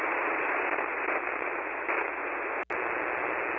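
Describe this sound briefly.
Steady hiss of band noise from an HF transceiver's speaker, receiving an empty 40-metre SSB channel, with a few faint clicks of static.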